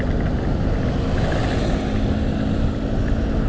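Riding a motorcycle in city traffic: a steady low rumble of wind and engine on the microphone. An engine hum rises about a second in and fades near the end, with a brief swell of hiss in the middle.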